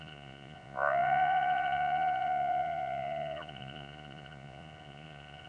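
A coyote howling once: a quick rise into one long steady note about a second in, sagging slightly before it breaks off about two and a half seconds later. Frogs and toads trill steadily underneath.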